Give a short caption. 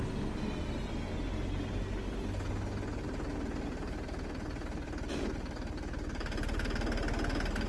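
Force Sanman 6000 tractor's three-cylinder turbocharged diesel engine running as the tractor drives along.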